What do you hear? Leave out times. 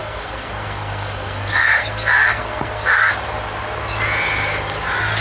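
Crow cawing.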